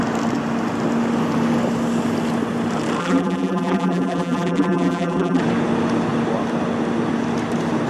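Steady drone of an idling engine with a constant hum, over street noise.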